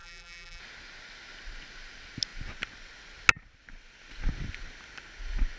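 Steady rush of a mountain stream running close by. A sharp click comes a little under three and a half seconds in, and several dull low thumps follow in the second half.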